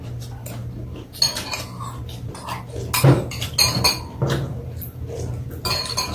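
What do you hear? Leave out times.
A metal spoon clinking and scraping against a ceramic bowl, with other tableware knocks, in short irregular clicks during a meal.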